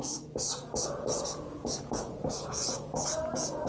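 Marker pen writing on a whiteboard: a quick run of faint, short squeaks and taps as each stroke of the figures is drawn.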